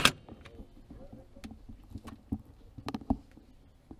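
A loud power tool stops about a third of a second in. After it come scattered light clicks and knocks of an aluminium brace bar and its bolts being handled and fitted against the car's underside.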